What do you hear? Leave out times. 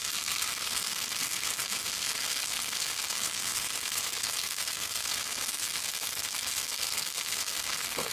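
Cheese and cherry tomatoes sizzling steadily in oil in a small cast-iron skillet on a mini shichirin grill.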